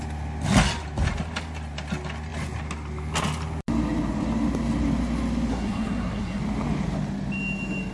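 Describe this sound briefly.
Excavator's diesel engine running steadily while the bucket knocks and scrapes against a concrete septic tank.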